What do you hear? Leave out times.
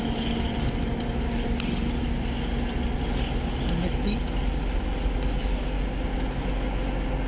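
Steady road and engine noise heard inside a moving car's cabin: a low rumble with a faint, even hum and a few light clicks.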